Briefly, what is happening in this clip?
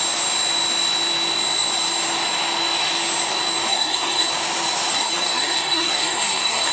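Air Force One, a Boeing VC-25A (747), taxiing with its four General Electric CF6 turbofan engines at low thrust: a steady rushing hiss with a steady high whine.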